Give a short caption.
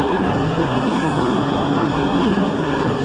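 MBTA Green Line light-rail train pulling into an underground station: a steady rumble of wheels on rails.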